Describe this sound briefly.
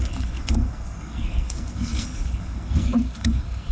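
Fillet knife working through a catfish on a wooden plank board: irregular small knocks, taps and scrapes of the knife and fish against the wood, over a low rumble.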